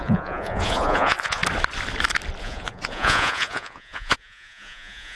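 Water sloshing and splashing loudly around a person moving through it, with a few sharp knocks, for about five seconds; then it drops suddenly to a quieter steady rush.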